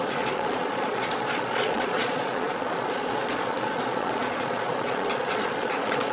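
Pen writing on a surface: a rapid, irregular series of short scratchy strokes, faint against a steady low room hum.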